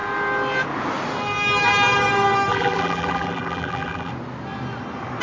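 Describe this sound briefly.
Car horns honking from passing traffic.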